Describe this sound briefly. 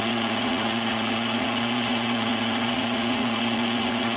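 Mini lathe running steadily at constant speed during a reaming pass, its motor and spindle drive giving an even hum with a whine of steady higher tones.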